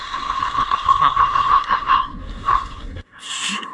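A boy's voice making a strange, inhuman croaking rattle, a fast steady pulsing several times a second that fades to a held tone and cuts off abruptly a little past three seconds in.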